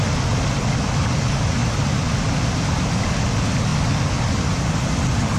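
River water rushing over and between boulders in small cascades: a loud, steady rush with a heavy low rumble.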